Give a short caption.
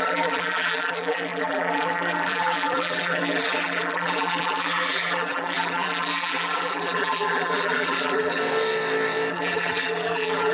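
Boat engine running hard at high revs.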